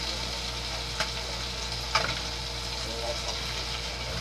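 Crappie fillets sizzling steadily as they fry in butter in a nonstick frying pan, with two sharp clicks of metal tongs about a second apart near the middle.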